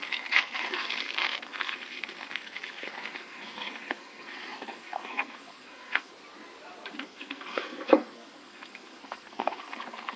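Rustling and crinkling of a plastic pouch and scratching of potting soil as hands handle a plant, in scattered small noises, with one sharper knock about seven and a half seconds in.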